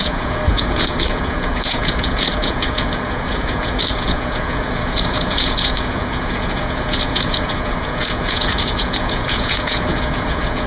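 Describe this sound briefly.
Two guinea pigs chewing lettuce leaves: faint, quick crunching clicks that come in short bouts.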